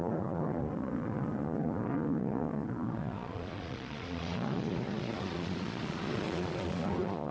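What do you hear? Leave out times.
Jet aircraft in flight: continuous engine noise that swells and eases a few times.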